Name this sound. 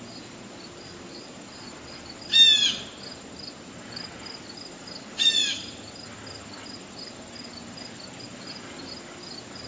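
animal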